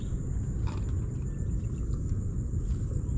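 Wind buffeting the microphone as a steady low rumble, with a thin, steady high-pitched insect trill over it and a single small click about half a second in.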